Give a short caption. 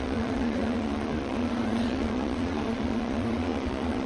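Steady machine hum inside an IE-TRAM electric bus, with one constant low tone over an even rushing noise, unchanging throughout.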